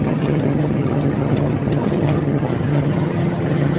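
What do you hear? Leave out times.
Vehicle engine running and road noise, heard from inside the cab while driving.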